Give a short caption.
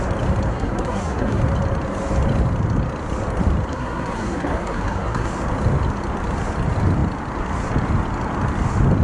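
Wind rumbling across a chest-mounted GoPro's microphone with bicycle tyre and frame noise while riding along a paved trail.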